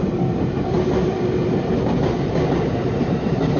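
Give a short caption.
A train passing close by.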